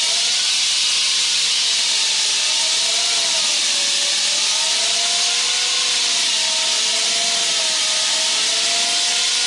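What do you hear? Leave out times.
Hydraulic diamond wall saw cutting reinforced concrete.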